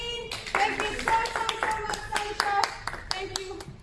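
A small group clapping quickly, about six claps a second for around three seconds, with a voice holding a long note over the claps.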